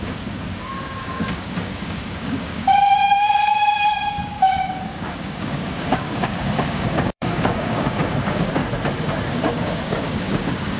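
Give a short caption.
Steam tank locomotive blowing its whistle: a short faint toot.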